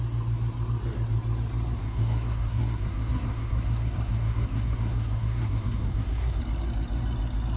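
1969 Chevrolet Camaro's 350 small-block V8 idling steadily through its exhaust.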